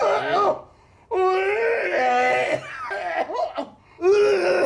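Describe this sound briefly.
A man coughing hard in four fits, choking on harsh cannabis (bango) smoke he has just inhaled, with strained, voiced gasps and groans running through each fit.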